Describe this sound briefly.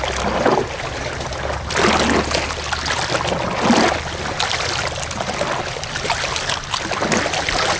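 Water splashing and gurgling.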